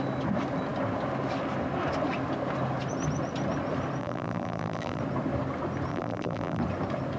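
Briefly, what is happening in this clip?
Boat engine running steadily with a constant low hum, over an even hiss of wind and water.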